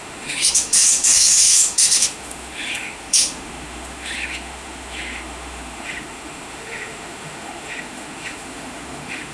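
Budgerigars calling: a loud, harsh burst of squawking starting about a second in, then a string of short chirps, roughly one a second.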